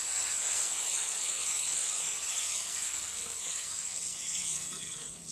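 Steady hissing sizzle as water hits hot fried masala in an iron kadai, the start of the curry's gravy.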